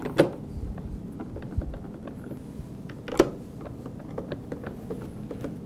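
Hand screwdriver driving small screws into a ride-on kart's plastic front fairing: two sharp clicks about three seconds apart, then a run of small faint ticks as the screw is turned.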